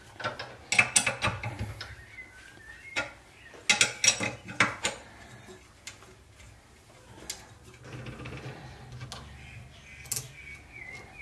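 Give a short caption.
Small steel parts of a spindle encoder cartridge being handled in a bench vise: scattered light metal clicks and clinks as a nut and washer are taken off and a toothed belt pulley is worked off its shaft.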